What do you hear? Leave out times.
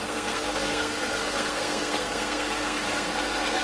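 Small aquarium's filter pump and air pump running with a steady hum over an even hiss of bubbling water.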